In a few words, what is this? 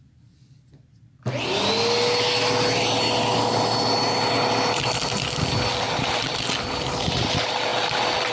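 vacuum cleaner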